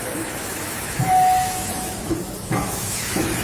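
Loud steady hiss of plastic injection-moulding workshop machinery, like air or steam venting, with a few knocks. A short whistle-like tone sounds about a second in and again at the very end.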